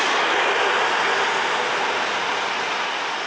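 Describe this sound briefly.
Container freight train's wagons rolling past close by: a loud, steady rumble and rattle of steel wheels on rail with faint repeated clicks.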